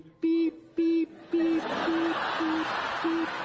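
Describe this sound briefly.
Reversing-lorry warning beeps for a toy lorry backing up.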